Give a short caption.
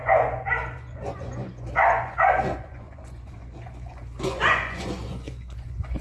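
Puppies barking in short, sharp barks.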